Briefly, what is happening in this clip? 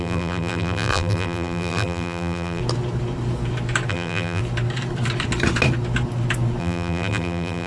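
Light clicks and taps of a smartphone's motherboard and plastic frame being handled and fitted together.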